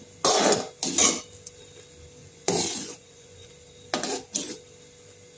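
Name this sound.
spatula on pan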